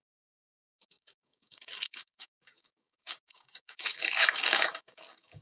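Foil trading-card pack crinkling and being torn open by hand, starting about half a second in, with the loudest stretch of crackling and tearing about three and a half seconds in. Two short low knocks near the end.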